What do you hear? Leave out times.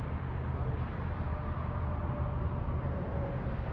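Steady outdoor background noise, a low rumble under an even hiss.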